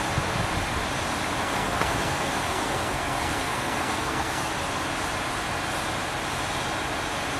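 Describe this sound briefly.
Steady outdoor rumble and hiss of distant traffic-like background noise.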